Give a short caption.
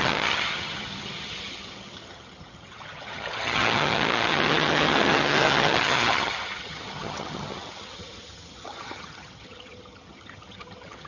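Small waves breaking and washing up onto a sandy beach.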